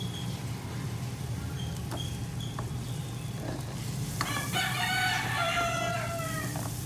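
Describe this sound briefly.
Butter sizzling as it melts in a stainless wok, with a few sharp clicks of a spatula against the pan and a steady low hum underneath.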